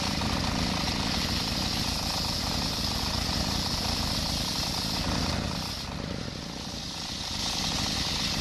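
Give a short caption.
Large circular saw blade on an engine-driven saw bench ripping coconut-palm wood, a screaming high cut over the steady drone of the drive.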